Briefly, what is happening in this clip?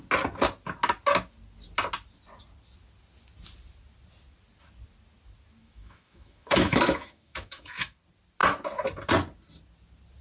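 Handling noise from speaker drivers and the metal cabinet they sit in.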